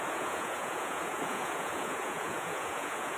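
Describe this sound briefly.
A shallow mountain river rushing over rocks in white-water rapids: a steady, even rush of water.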